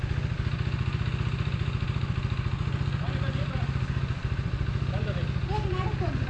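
A vehicle engine idling steadily, with a fast, even low pulse throughout. Faint voices come in partway through.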